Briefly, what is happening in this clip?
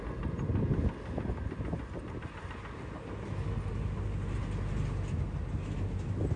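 Shantui DH17B2 crawler bulldozer at work: its diesel engine running steadily, with the rattling clank of its steel tracks throughout.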